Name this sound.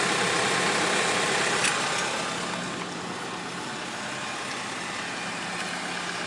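truck engine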